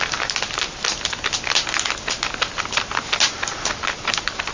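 Flour bag crinkling in the hand as flour is shaken out of it into an enamel mug, with many irregular little crackles.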